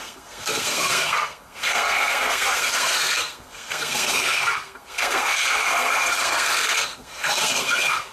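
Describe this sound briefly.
Long hand plane shaving the edge of a wooden board.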